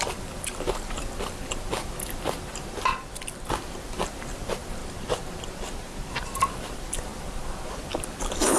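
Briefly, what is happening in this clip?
Close-miked eating of spicy boneless chicken feet in broth: wet chewing with many small clicks and crunches.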